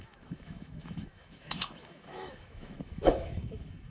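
Children's voices outdoors with a short loud cry near the end, and two quick sharp clicks about halfway through.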